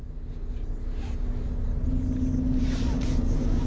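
Renault T-range truck's diesel engine idling, heard from inside the cab: a steady low rumble with a constant hum, growing louder over the first couple of seconds. A short hiss comes about three seconds in.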